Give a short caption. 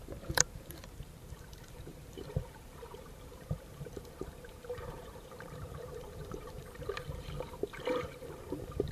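Muffled underwater sound heard through an action camera's waterproof housing.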